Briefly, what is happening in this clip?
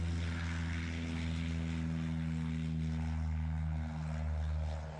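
Cessna 172 light aircraft's piston engine and propeller at full takeoff power during a grass-runway takeoff.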